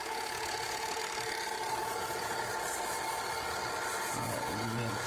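KitchenAid stand mixer switched on, its motor starting abruptly and running with a steady whine while it churns a thick peanut butter, molasses and sugar mixture. About four seconds in, a lower hum joins it, rising and falling about twice a second.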